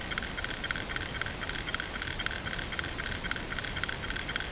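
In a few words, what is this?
ticking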